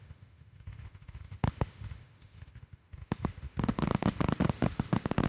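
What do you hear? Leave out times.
Fireworks display: aerial shells bursting with single sharp bangs, building into a dense barrage of rapid bangs and crackling.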